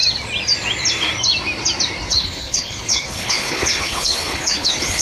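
Dawn chorus of songbirds: a steady run of short, high chirps, two or three a second, over fainter twittering.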